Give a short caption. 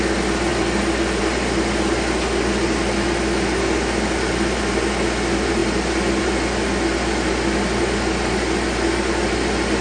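Workshop dust collection system running, a steady rush of air with a constant hum, together with a band saw running as a board is ripped into strips.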